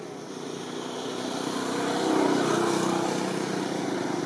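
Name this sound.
engine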